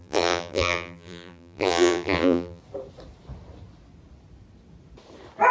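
Two women coughing in a play-acted choking fit: two clusters of harsh coughs about a second and a half apart, then a few weaker coughs that die away.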